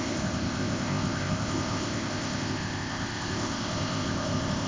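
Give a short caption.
RC model jet's K-100 turbine engine running steadily: a rushing exhaust with a thin, high, steady whine.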